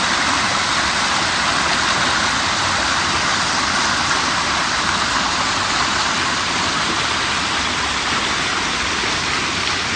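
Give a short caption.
Shallow stream rushing in white water over fallen logs and stones: a steady, even rush of running water that grows gradually a little quieter.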